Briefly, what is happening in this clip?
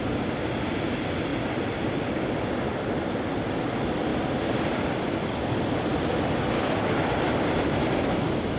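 Ocean surf breaking and washing up a sandy beach.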